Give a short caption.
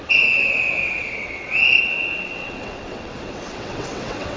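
Referee's whistle.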